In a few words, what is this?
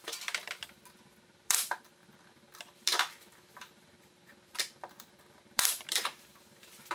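wood handling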